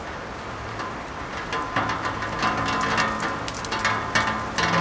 Poznan, balcony - baking sheet
rain drops drumming on a baking sheet (sony d50)
Poznan, Poland